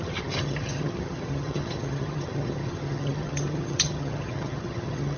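A plastic fork clicking and scraping against an oyster shell a few times, the sharpest click about three and a half seconds in, over a steady low hum.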